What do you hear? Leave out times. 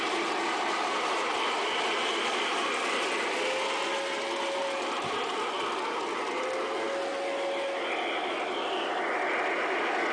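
Aristo-Craft Pacific model steam locomotive running on garden railway track: steady mechanical clatter from its wheels and gearing, mixed with the simulated steam sounds of its QSI sound system.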